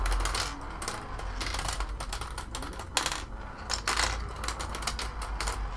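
Turing Tumble marble computer running: marbles clicking and clattering faintly and irregularly as they roll through the plastic bits and ramps, the bits flipping as the program counts down, and the balls dropping onto the trigger levers at the bottom.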